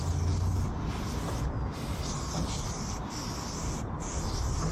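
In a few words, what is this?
spray paint can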